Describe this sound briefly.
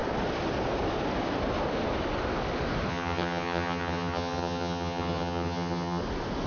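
Rough surf breaking and washing over a rocky shore: a steady rush of white water that swells and eases. Wind buffets the microphone throughout.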